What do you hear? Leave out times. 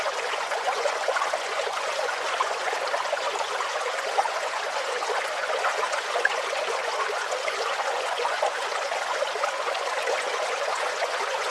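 Running water of a flowing stream, a steady even babble.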